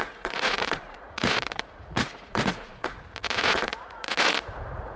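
Multi-shot consumer firework cake firing its last shots: sharp bangs and several longer bursting shells, ending about four and a half seconds in.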